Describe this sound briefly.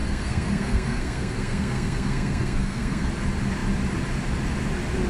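Night-safari tram running, heard from on board.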